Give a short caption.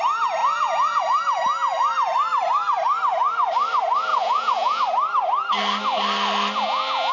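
Fire truck sirens.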